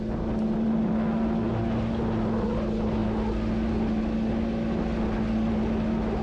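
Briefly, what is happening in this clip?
Speedboat engine running at a steady cruising speed, a constant drone, with wind buffeting the microphone and water rushing past the hull.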